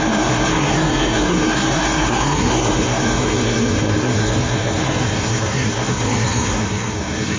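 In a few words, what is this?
freight train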